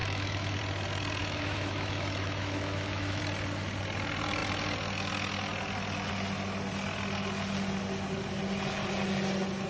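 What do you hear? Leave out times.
Helicopter carrying a hanging aerial tree-trimming saw on a long boom, hovering overhead with a steady engine and rotor drone.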